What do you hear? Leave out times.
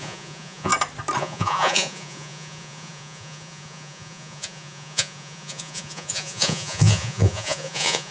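Scattered small clicks and taps of metal tweezers and a phone's aluminium body being handled while a flex cable is unclipped from under the back cover.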